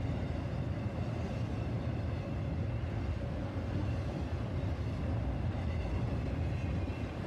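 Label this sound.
freight train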